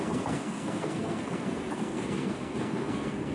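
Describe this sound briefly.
London Underground 1996 Tube Stock train pulling out of the platform: a steady, loud rumble of steel wheels on the rails with scattered clicks as the cars pass.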